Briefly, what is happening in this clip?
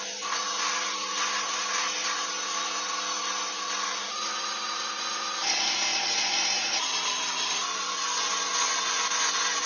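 Small metal lathe running and turning an aluminium bar, the cutting tool shaving chips off it. It makes a steady hum and hiss, and its tones shift in pitch a few times as the cut changes.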